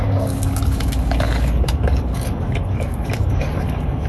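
A person biting into and chewing a fried potato-and-cheese corn dog close to the microphone: a run of small scattered clicks and crunches. A low steady hum runs underneath.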